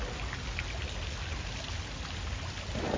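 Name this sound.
fountain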